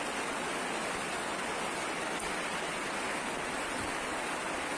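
Steady, even rain-like hiss in a greenhouse, with one faint click about two and a half seconds in.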